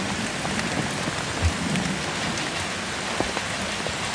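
Steady rain falling, an even hiss with a few faint drops ticking.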